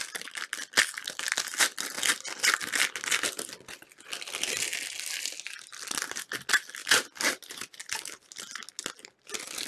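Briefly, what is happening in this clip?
Foil wrappers of Topps Chrome trading card packs being torn open and crinkled one after another.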